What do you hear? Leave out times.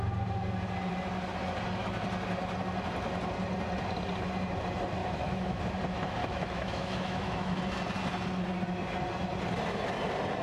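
Canadian Pacific GE ES44AC diesel-electric locomotive with a GEVO-12 engine approaching and passing at the head of an empty coal train.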